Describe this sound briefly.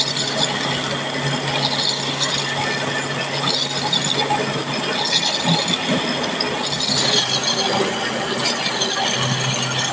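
Electric drill running and boring holes through a semi-truck clutch disc's friction lining: a steady motor hum under gritty cutting noise.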